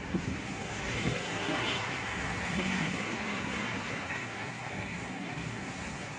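Steady running noise of a vehicle moving slowly, heard from inside through an open window: engine and tyre noise, swelling a little in the middle.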